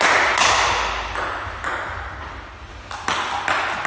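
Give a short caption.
Celluloid-type table tennis ball clicking off bats and the table in rallies, with short high squeaks from shoes on the wooden hall floor.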